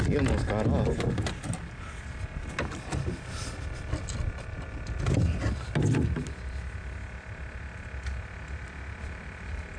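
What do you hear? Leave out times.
Close rustling and knocking from clothing and gear handled against a chest-worn camera, with muffled talking.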